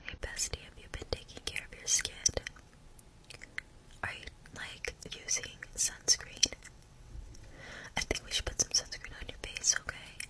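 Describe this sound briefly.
Close-miked ASMR mouth sounds: wet clicks and smacks with whispering, many quick sharp clicks in a row.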